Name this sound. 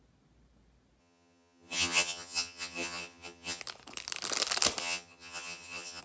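packaging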